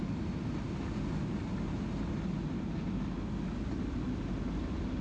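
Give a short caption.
Ikarus C42 microlight's engine and propeller heard inside the open cockpit during a landing and roll-out on a grass runway: a steady loud drone with rushing air, and a few short knocks and rattles from the wheels on the grass.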